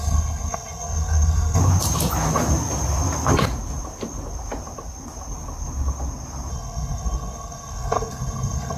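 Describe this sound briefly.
Crickets trilling in one steady high note.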